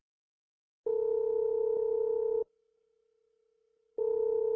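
Telephone ringback tone: two long steady beeps, each about a second and a half with a similar gap between them, the ringing a caller hears while waiting for the other end to answer.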